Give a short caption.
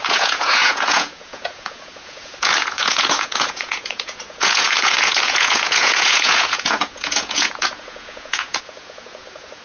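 Hand-opened cardboard toy box.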